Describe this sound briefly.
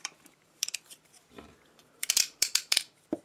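Irregular clicks and knocks of a rigid aluminium handcuff being turned over and handled.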